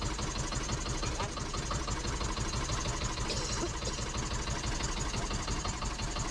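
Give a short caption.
Small engine of a motorized outrigger boat running steadily under way, a fast, even pulse with no let-up.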